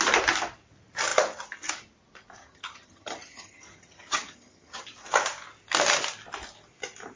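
Footsteps crunching over debris and rubble on the floor: a handful of short crunches at irregular intervals.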